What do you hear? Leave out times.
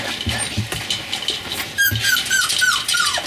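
Border collie puppies moving about in straw.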